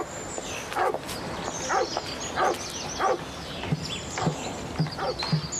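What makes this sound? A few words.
dog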